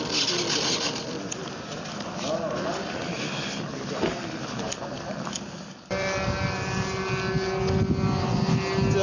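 Background voices and wind for the first six seconds. Then the delta wing's 70mm 10-blade electric ducted fan runs at power as the model is held aloft for a hand launch: a steady whine over heavy air rush and wind on the microphone, dipping briefly near the end.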